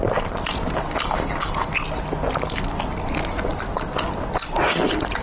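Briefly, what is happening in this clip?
Close-miked biting and chewing of a braised pig's trotter: wet mouth sounds with many short, sharp clicks of lips and teeth on the skin.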